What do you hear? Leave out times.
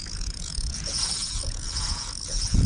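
Fishing reel being wound in, retrieving the lure after a cast, with a steady mechanical whir. Low thumps and rumble sound underneath.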